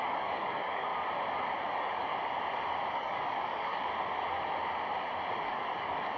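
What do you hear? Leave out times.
Steady noise of a large football stadium crowd, heard muffled and hissy through an old film soundtrack.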